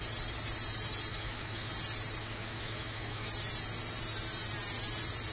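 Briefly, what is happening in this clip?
Electric nail drill (e-file) running at low speed, its small bit filing acrylic gel nail tips near the cuticles. It gives a faint whine that wavers as the bit meets the nail, over a steady hiss.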